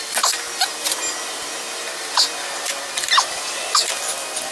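Irregular sharp clicks and short squeaks, about seven in the space of a few seconds, as parts are pressed and worked by hand into a brake master cylinder's bore.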